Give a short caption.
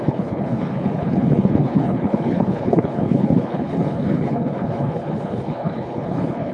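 Long container freight train rolling past close by: a steady rumble of wagon wheels on the rails with a few steady whining tones over it, and a few sharp clicks from the wheels.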